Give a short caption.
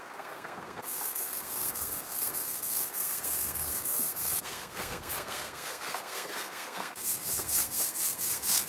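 Sponge rubbing wood stain into a wooden tabletop: repeated scrubbing strokes.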